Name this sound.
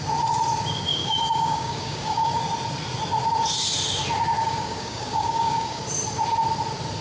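bird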